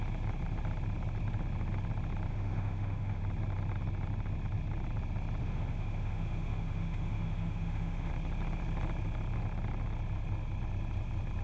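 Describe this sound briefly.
Motorcycle engine running at a steady cruise with heavy wind and road noise. The low engine hum shifts slightly in pitch a few times.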